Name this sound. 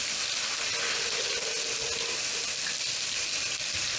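shower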